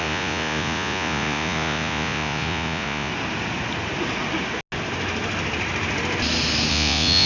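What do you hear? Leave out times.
Busy road traffic running steadily, with vehicle horns tooting now and then and voices in the background.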